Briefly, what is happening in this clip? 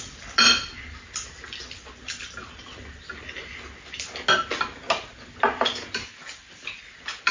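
Scattered light clicks and scrapes of spoons and chopsticks against ceramic rice bowls during a meal.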